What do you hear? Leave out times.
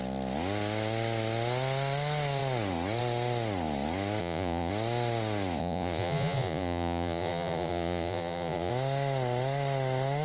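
Chainsaw engine idling.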